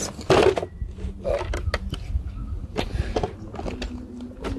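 A loud sharp knock about half a second in, then a string of lighter clicks and knocks as a small RC rock crawler is handled and repositioned by hand on granite rock.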